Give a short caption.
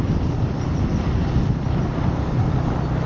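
Motorcycle engine running steadily at cruising speed, with wind rush and road noise from riding along a highway.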